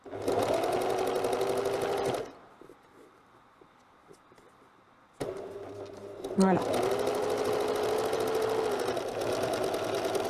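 Pfaff Select 4.2 domestic sewing machine stitching a curved seam through wool cloth. It runs steadily for about two seconds, stops for about three, then runs again for about six seconds, starting softly and picking up speed about a second after it restarts.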